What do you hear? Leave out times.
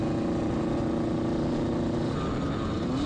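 Dirt bike engine running close on the microphone.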